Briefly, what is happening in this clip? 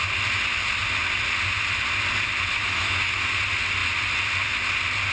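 Steady wind rush over the camera at freeway speed, with the Kawasaki ZX-6R's inline-four engine running evenly underneath at a constant cruise.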